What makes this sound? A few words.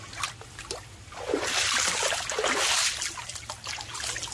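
wading footsteps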